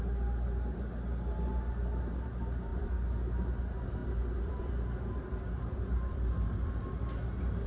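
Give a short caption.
SEPTA ABB N5 light-rail car running along the track with a steady heavy rumble.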